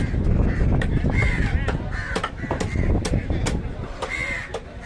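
A heavy knife chopping fish on a wooden block, giving sharp knocks every fraction of a second, while crows caw several times.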